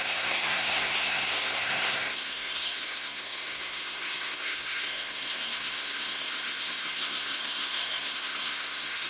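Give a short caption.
Angle grinder with a 60-grit flap disc grinding the top of a cast vise body: a steady, loud hiss of abrasive on metal.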